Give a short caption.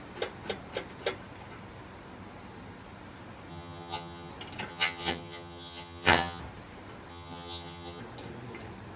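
Irregular sharp metallic clicks and taps as the small brass and metal fittings of a gas stove's valve and burner injector assembly are handled and fitted by hand. The clicks come in clusters.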